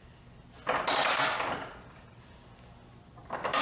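Ratchet wrench turning a bolt into a wooden post: two short bursts of rapid clicking, about a second in and again near the end.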